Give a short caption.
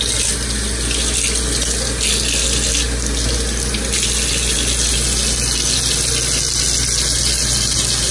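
Kitchen faucet left running, water pouring steadily into a stainless steel sink.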